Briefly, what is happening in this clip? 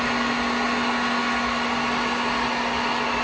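Handheld electric heat gun running steadily: a constant rush of blown air over a low, steady motor hum.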